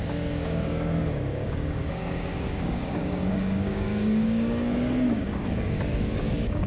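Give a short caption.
Motorcycle engine pulling away and accelerating through the gears.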